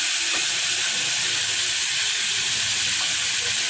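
Chicken drumsticks frying in hot oil in a wok: a steady sizzle, with a couple of faint clicks from metal tongs turning the pieces.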